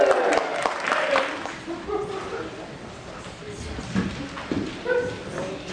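The last sung note of a choral number falls and ends, then audience applause with whoops that fades away over about two seconds, leaving scattered voices.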